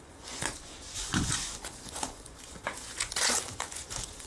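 A cardboard trading-card box being opened and handled, with scattered crinkling and tearing of plastic wrapping. A thump about one and a half seconds in is the loudest sound, and there is a longer burst of crinkling a little after three seconds.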